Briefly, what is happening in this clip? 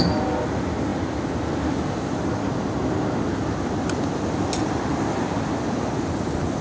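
Electric hoist motor of a Weightlifter pickup-truck crane lift whining as it lifts a loaded dump bed.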